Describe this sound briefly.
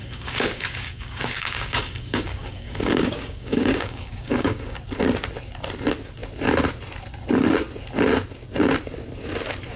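Bites and chewing of a thin sheet of carbonated ice crusted with powdery frost.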